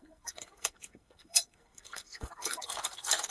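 A few light, scattered clicks, then from about halfway a dense crinkling and crackling as dry Maggi instant noodles are crumbled out of their plastic packet.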